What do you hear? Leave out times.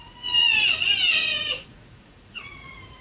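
Cat caterwauling: a series of drawn-out, wavering yowls with quiet gaps between.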